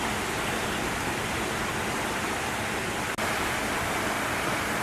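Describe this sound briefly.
Steady, even hiss of outdoor background noise.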